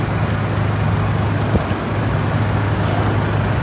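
City street traffic: a steady low engine hum under the general rush of motor vehicles, with one small click nearly two seconds in.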